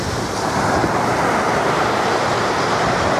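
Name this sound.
ocean waves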